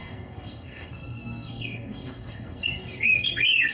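A caged red-whiskered bulbul singing: a few soft chirps, then a loud, short warbling phrase of falling whistled notes near the end.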